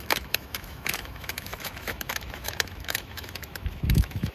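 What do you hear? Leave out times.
Crinkling and rustling of a food pouch's packaging being handled and opened, with many small crackles.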